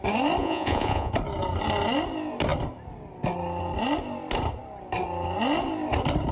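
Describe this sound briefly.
Stage 2 tuned Nissan GT-R's twin-turbo V6 revved over and over, each blip rising in pitch, with loud bangs and crackles from the exhaust as unburnt fuel ignites and flames shoot from the tailpipes.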